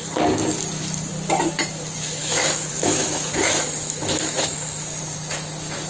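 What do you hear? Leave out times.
Metal spatula clinking, scraping and knocking against a cast-iron pan as a roti is turned and pressed on it. The strokes are scattered and uneven.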